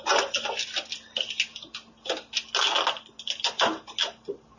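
Battery cables in corrugated plastic wire loom being pushed and bent aside by hand, giving a run of irregular clicks and rustles.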